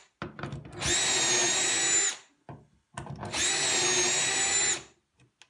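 Power drill boring shelf-pin holes through a drilling jig into a cabinet carcass: one run ends just as it begins, then two steady runs of about two seconds each with a high whine. Short clicks come between the runs as the bit is moved to the next hole.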